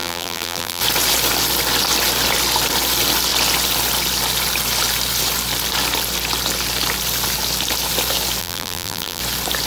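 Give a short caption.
Chicken pieces frying in a thin soy sauce and ketchup sauce in a pan, sizzling steadily with small crackles and spits.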